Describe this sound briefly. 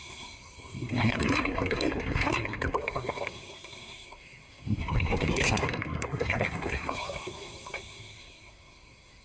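Scuba diver breathing underwater.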